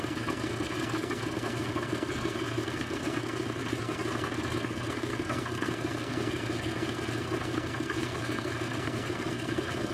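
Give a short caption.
Pratt & Whitney R-1830 Twin Wasp radial engine of a C-47, run without its cowlings, running steadily to warm up for a compression test.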